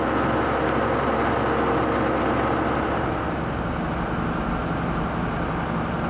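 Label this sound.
engine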